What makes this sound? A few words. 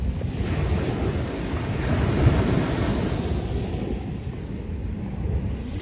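sea waves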